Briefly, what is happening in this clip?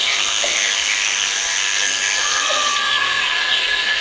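Nature ambience of insects and birds.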